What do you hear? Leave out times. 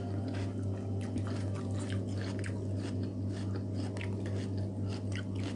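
A person chewing and crunching food close to the microphone, many small crisp crunches and clicks scattered irregularly, over a steady low hum.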